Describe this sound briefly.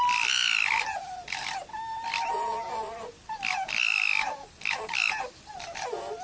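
Red foxes making a run of high, wavering whining calls, one after another with short gaps between them.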